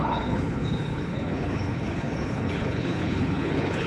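A steady low rumble of background noise, even in level throughout, heaviest in the low end.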